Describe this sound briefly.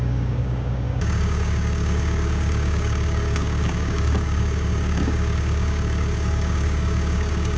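Cat 305E2 mini excavator's diesel engine running as its hydraulic arm works.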